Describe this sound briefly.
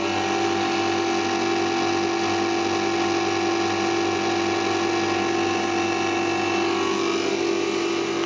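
Copeland condensing unit running: the compressor and the speed-controlled condenser fan hum steadily, with the coil blocked off by a sack so the head pressure rises and the fan is driven faster.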